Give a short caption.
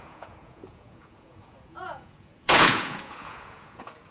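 Trap shotguns firing at clay targets, each shot sharp and echoing.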